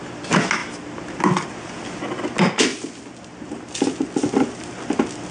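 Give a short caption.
Plastic clicks and knocks from handling the detached clear dust cup of a Hoover WindTunnel 2 bagless upright vacuum as its bottom lid is opened and it is emptied and its filter taken out.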